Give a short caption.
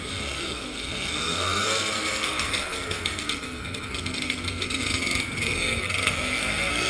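Honda MTX125 two-stroke single-cylinder trail bike revving up and down as it accelerates and brakes around tight cone turns. It gets louder as the bike comes close, with two rises and falls in pitch.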